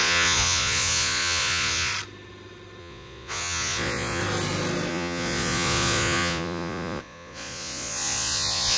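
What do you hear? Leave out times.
A small power sanding disc starts up, and the wooden knife handle is pressed against it in about five loud bursts of sanding, with the motor humming between them.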